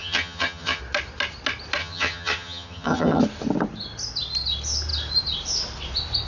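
Wooden knife handle tapping rhythmically on the bark of a fresh willow stick, about four taps a second, beating the sappy bark loose from the wood to make a willow whistle. The tapping stops about two and a half seconds in with a brief low sound, and a small bird then chirps a few short notes.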